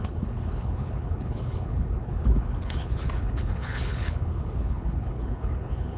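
Hands working paper stickers: a sticker rubbed down onto the planner page and a sticker sheet handled, with soft taps, rubs and brief rustles. A steady low hum runs underneath.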